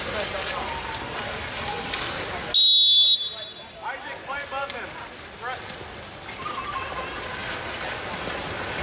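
A referee's whistle blows once, a short, shrill blast about two and a half seconds in, the loudest sound here, followed by shouting voices around the pool.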